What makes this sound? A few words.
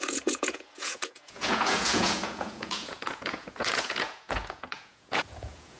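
water tap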